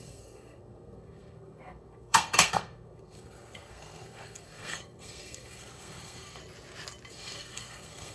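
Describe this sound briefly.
Silicone spatula stirring peanuts and sugar in a glass mixing bowl, with a few sharp knocks against the glass.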